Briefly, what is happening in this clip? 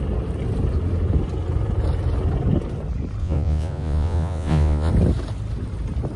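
Wind buffeting the microphone over a steady low rumble aboard a small fishing boat at sea.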